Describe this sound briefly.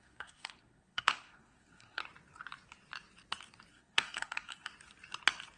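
A metal spoon stirring a thick mix of Greek yogurt, melted milk chocolate and coffee in a small ceramic bowl, with irregular clinks and scrapes of the spoon against the bowl.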